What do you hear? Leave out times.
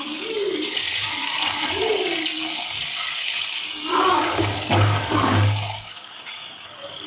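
Marinated chicken pieces deep-frying in hot oil in an aluminium kadai: a steady, dense sizzle, with a few sharp crackles as more pieces are dropped in by hand.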